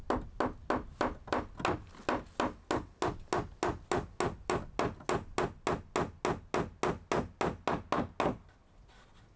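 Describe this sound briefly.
Steel hammer driving nails into a wooden board on a timber door frame.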